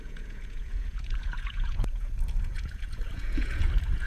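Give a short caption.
Water heard underwater.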